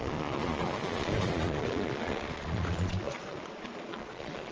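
Sea surf washing among shoreline rocks, with wind on the microphone; it swells in the first couple of seconds and eases off after about three.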